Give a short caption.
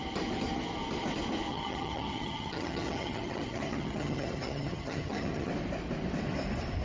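JR West 227 series electric train pulling away over the rails.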